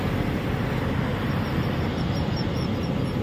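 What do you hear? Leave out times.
Heavy diesel trucks and other traffic on the road, engines running steadily with tyre noise.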